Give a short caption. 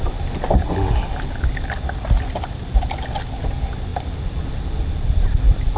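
Low rumbling noise of a bass boat sitting on the water, with scattered short clicks and knocks from rod-and-reel handling as a small bass is reeled in and lifted aboard.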